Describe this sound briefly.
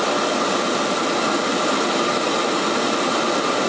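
Cabin noise of a Lockheed L-188 Electra in flight: its Allison 501 turboprop engines and propellers give a steady, unchanging drone with a high hum running through it.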